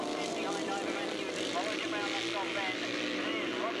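Several racing sidecar outfits' engines running hard together, their overlapping notes rising and falling as the riders work the throttles through a bend.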